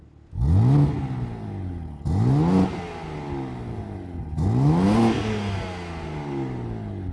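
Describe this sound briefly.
BMW G80 M3's S58 twin-turbo straight-six revved while parked with the exhaust valves open.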